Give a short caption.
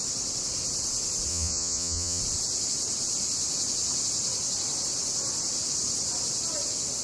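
A chorus of cicadas buzzing in one steady, unbroken high-pitched drone.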